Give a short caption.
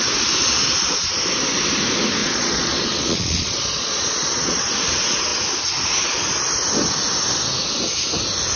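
Compressed-air paint spray gun hissing steadily while it atomises primer onto a steel trunk lid.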